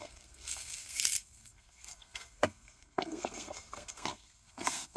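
Handling noise at a potting table: rustling and light scraping from a hand over a plastic potting basin and its insert, with scattered soft knocks and one sharp click about two and a half seconds in.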